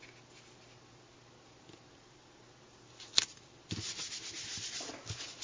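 Sheets of patterned cardstock sliding and rubbing against each other and the base paper as they are handled into place, starting about four seconds in after a single sharp tick.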